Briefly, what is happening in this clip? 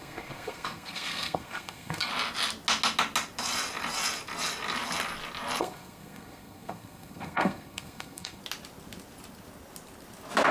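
Hand work on a slate stone hearth.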